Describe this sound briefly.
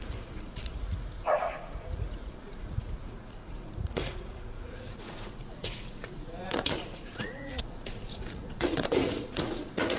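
BMX bike tyres rolling over concrete with a steady rumble, broken by several sharp clacks and thuds as the bike lands and strikes the ground.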